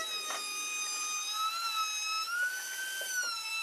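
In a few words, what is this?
power saw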